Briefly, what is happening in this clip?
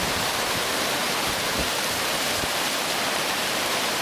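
Surf breaking and foaming over shallow sand: a steady, even rush of water with no pause.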